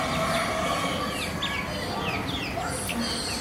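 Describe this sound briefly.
Birds chirping, many short quick chirps one after another, over steady background noise.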